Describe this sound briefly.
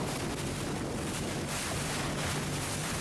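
Motorboat engine running with a steady hum, under heavy wind noise on the microphone and splashing water.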